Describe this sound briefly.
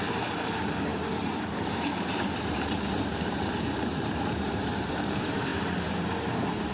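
2019 Bobcat T450 compact track loader's diesel engine running as the machine works and drives, its pitch rising and falling with the load.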